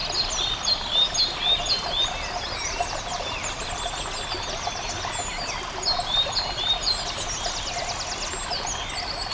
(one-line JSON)
{"title": "Dlouhý Důl, Krásná Lípa, Czechia - Ptáci a potok", "date": "2020-05-10 07:21:00", "description": "Ptačí sněm snímaný u potoka.. nahráno na ZOOM H6", "latitude": "50.92", "longitude": "14.47", "altitude": "373", "timezone": "Europe/Prague"}